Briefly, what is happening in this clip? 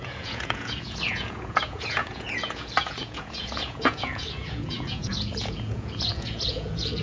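Small birds chirping and singing.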